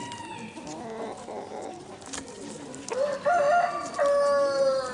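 A black Sumatra rooster crowing about three seconds in: a short broken first syllable, then a long drawn-out note that sinks slightly in pitch. Before it there is only faint background murmur.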